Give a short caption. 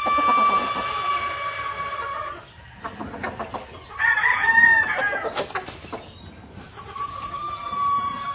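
Gamefowl roosters crowing again and again, about seven long crows, some overlapping.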